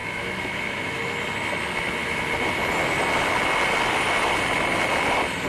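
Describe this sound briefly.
The Detroit Diesel Series 60 diesel engine of a 2001 MCI D4000 coach, heard from on board while the bus drives.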